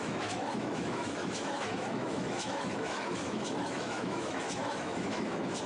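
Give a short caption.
Vintage stationary gas engines running, with a fast, regular clatter of firing and valve-gear beats.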